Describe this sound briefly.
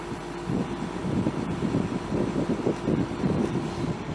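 Turbo diesel engine of a 1992 Ford F800 truck (Ford 210 7.8L inline-six) running.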